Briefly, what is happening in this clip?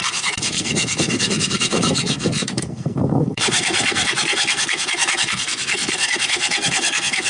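Wooden-framed bow saw cutting through wood in quick back-and-forth strokes. After a short break, a Dongcheng electric hand planer runs with a high whine whose pitch dips as it cuts.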